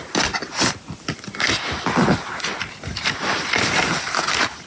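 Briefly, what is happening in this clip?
Plastic multi-disc DVD case being handled, with crackling and clicking as its hinged disc tray is turned over.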